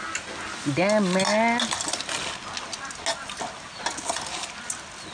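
Steel spoons scraping and clinking against a steel bowl as dry puffed rice is stirred and tossed, with a sharp clink about three seconds in. A fowl's honking call about a second in is the loudest sound.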